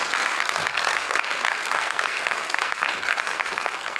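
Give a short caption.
Audience applauding.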